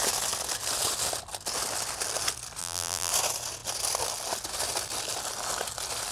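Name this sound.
aluminium foil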